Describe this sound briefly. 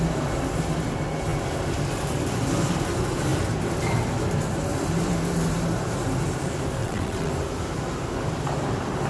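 Handle-It MR3000 mobile robot stretch wrapper running its automatic wrap cycle, its motors humming steadily as it drives around a pallet.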